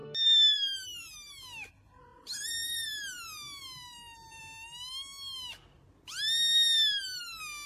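A small kitten meowing loudly: three long, high meows, each sliding down in pitch, the first starting just under half a second in.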